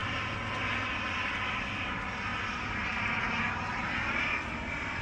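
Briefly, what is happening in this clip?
Steady engine drone of a low-flying airplane as it descends, with a whine that shifts slowly in pitch.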